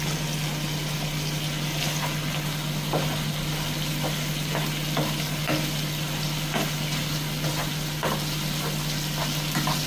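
Shrimp cooking in butter in a nonstick skillet, with a faint steady sizzle as the shrimp's water cooks off over raised heat. A wooden spoon stirs and scrapes against the pan, making irregular light clicks.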